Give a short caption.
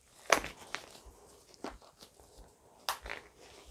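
Scattered faint clicks and taps of small plastic and metal parts being handled while a 3D printer hotend assembly is closed up.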